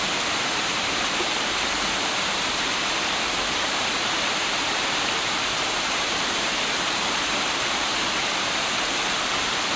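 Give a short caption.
Small waterfalls cascading over boulders into a rocky stream: a steady, even rush of falling and splashing water.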